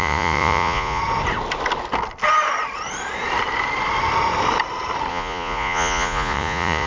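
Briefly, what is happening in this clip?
Team Associated RC buggy driving fast on asphalt, heard from on board.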